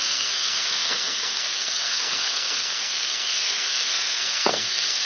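Thin-sliced ribeye steak sizzling steadily on a hot Blackstone flat-top griddle.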